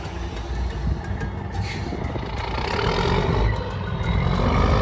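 Diesel semi-truck hauling a stainless-steel tanker trailer drives past, its engine running with a low rumble that gets louder over the last couple of seconds.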